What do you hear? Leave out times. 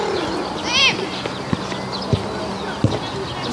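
A football being kicked: a few short, sharp thuds.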